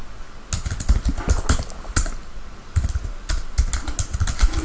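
Typing on a computer keyboard: quick, irregular keystrokes in short runs with brief pauses, as a shell command is typed.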